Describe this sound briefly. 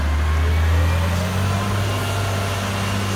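Dennis side-loader garbage truck's diesel engine idling steadily.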